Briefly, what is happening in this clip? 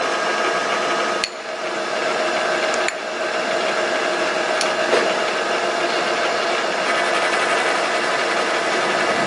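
Milling machine spindle running steadily as a small gear cutter mills teeth into a brass gear blank, a steady hum with several held tones.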